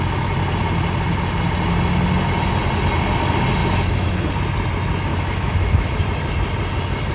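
Semi-truck tractor's diesel engine running at low speed as the truck pulls away, a steady low drone.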